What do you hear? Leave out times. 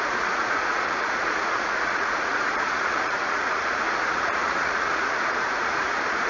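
Shallow river rushing steadily over rocks and riffles.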